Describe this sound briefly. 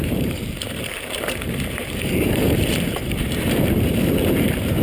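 Mountain bike riding fast down a dirt and gravel trail: wind rumbling on the microphone over the rattle and crunch of the tyres and bike on the rough ground, rising and falling with speed.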